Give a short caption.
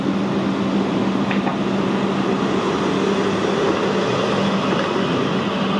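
A new E5 series Shinkansen car rolling slowly past on rails, a steady running noise of wheels and running gear over a constant low hum.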